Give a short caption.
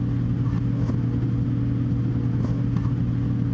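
Steady low machine hum of pizza-restaurant equipment, with a handful of light clatters and knocks scattered through it.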